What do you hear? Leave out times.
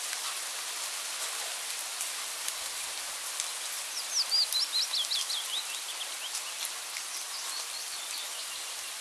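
Steady rain falling, drops pattering on a surface.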